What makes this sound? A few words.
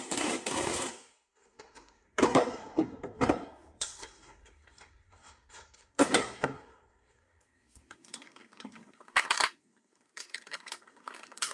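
power drill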